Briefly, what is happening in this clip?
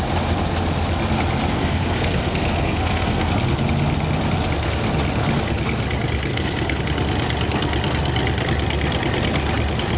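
Vintage hot rod's engine running steadily while driving at speed across sand, heard from on board under a constant rush of wind and tyre noise.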